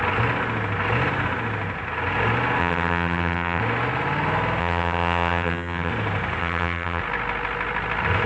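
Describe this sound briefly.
Ford 7.3 L IDI turbo-diesel V8 running with a pronounced tick or knock.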